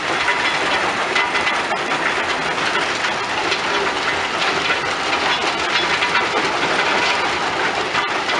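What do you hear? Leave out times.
Stone-crushing plant running: a cone crusher and belt conveyors, with a steady, dense clatter of crushed rock.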